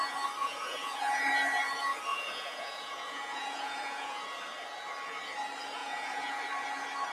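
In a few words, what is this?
heat gun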